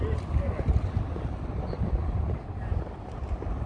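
Wind buffeting the microphone in a steady rumble, with faint footsteps on boardwalk planks under it.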